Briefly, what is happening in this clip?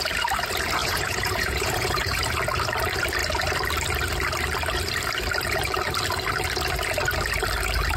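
Shallow, slow-moving creek trickling and babbling over rocks in a steady, even stream of water noise.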